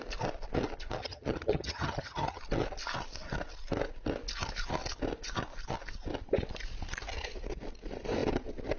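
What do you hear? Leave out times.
Close-miked crunching and chewing of freezer frost and crushed ice, dense and continuous, with a metal spoon scraping through the ice.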